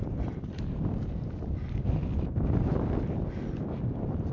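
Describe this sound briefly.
Wind buffeting the action camera's microphone in a steady low rumble, with the irregular crunch and scrape of skis and poles moving over snow.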